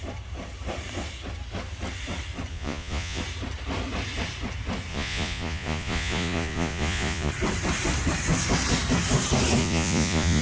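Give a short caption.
FS Gr 740 steam locomotive passing, its exhaust beating in an even rhythm.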